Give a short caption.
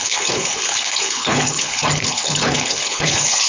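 Hot oil sizzling in a frying pan as pieces of fish offal (roe and liver) are put in.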